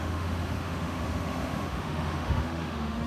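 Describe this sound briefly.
Diesel engine of a bulk tanker truck running as the truck pulls forward.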